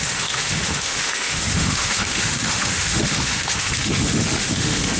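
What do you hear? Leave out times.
Water pouring steadily from an inlet pipe into a fish pond, an even splashing hiss.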